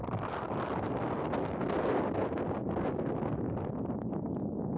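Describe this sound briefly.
Wind buffeting a phone's microphone: a steady, loud rumble and rush, with rustling crackles from the phone being handled.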